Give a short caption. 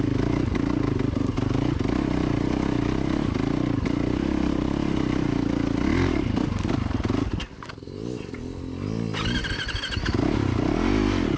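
Yamaha YZ450FX dirt bike's four-stroke single-cylinder engine running steadily at low trail speed.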